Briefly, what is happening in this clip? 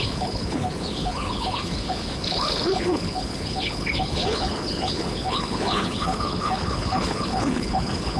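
Natural outdoor ambience of insects and birds: a steady high insect trill that breaks off briefly now and then, a faint evenly repeating pulse, and scattered bird chirps.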